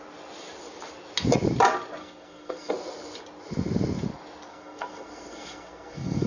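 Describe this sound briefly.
Glass jars, a jug and a pot being handled while jars are filled with hot marmalade: scattered clinks and knocks of glass and metal, with a few duller thumps.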